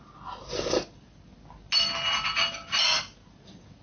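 A sip of soup from a spoon, then a metal spoon clinks against a bowl about two seconds in and rings briefly, followed by another short clatter of tableware.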